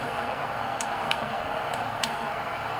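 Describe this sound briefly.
Tronxy X3A 3D printer running with a steady fan whirr, with scattered light clicks at irregular intervals while its X axis is jogged from the control menu.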